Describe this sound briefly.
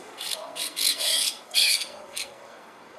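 Peach-fronted parakeets calling.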